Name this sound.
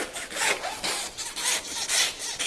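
bone saw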